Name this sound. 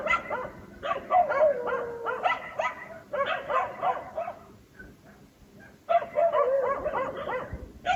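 dog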